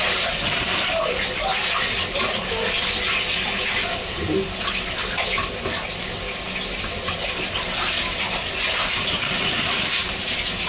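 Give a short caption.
Pieces of marlin scrap frying in hot oil in a pan: a steady sizzle with scattered crackles and pops.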